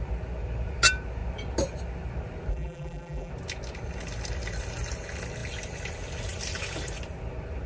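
Coffee poured in a thin stream from a glass carafe into a pour-over drip filter, being run through a second time, after a couple of light clinks of the carafe and filter. A low steady hum runs underneath.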